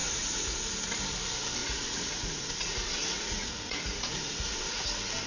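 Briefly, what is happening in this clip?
Chopped onion and garlic sizzling steadily as they fry in a stainless steel pot, stirred with a spoon that clinks sharply against the pot's side now and then.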